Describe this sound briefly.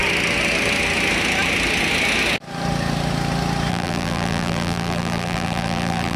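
A small petrol engine runs steadily at a constant speed.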